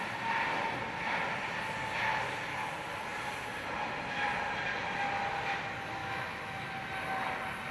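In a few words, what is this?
jet airliner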